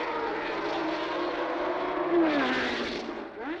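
Formula One race cars running at high revs on the circuit, a steady engine note whose pitch drops as a car goes by about two and a half seconds in.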